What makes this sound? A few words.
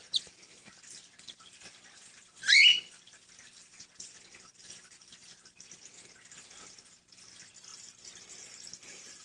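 cockatiel chick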